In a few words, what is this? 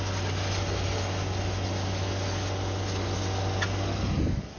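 engine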